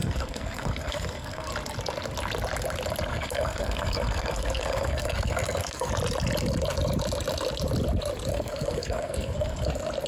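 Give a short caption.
Running water splashing and trickling steadily, with irregular low rumbles and thumps underneath.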